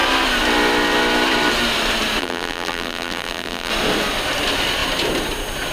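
1440cc 16-valve four-cylinder Mini rally engine running under power, heard from inside the cabin, its note strongest in the first two seconds and growing gradually quieter toward the end, over a steady hiss of tyres on the wet road.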